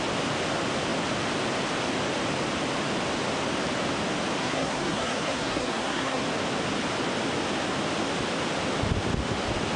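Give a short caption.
The flood-swollen Winooski River rushing over falls and rapids: a steady, unbroken rush of water.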